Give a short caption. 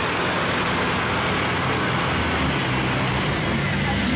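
Kubota tracked combine harvester's diesel engine running steadily as the machine drives across the field.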